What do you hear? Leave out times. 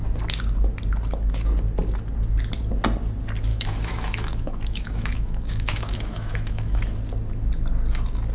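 Close-miked chewing and crunching of crisp fried snacks and vegetable bhaji eaten by hand, many short crunches over a steady low hum.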